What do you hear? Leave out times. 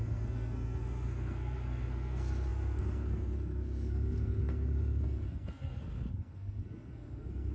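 Rock-crawling Jeep on large off-road tires climbing a rock ledge.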